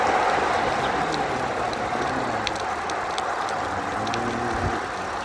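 Steady rushing noise of wind and movement on the phone microphone while travelling along an open road, easing slightly, with scattered faint high ticks.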